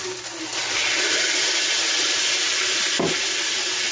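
Steak sizzling in a hot cast-iron skillet. The sizzle grows louder about a second in, as the steak is turned over onto its raw side. A single short knock comes about three seconds in.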